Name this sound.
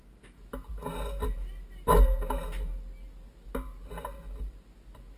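hand tool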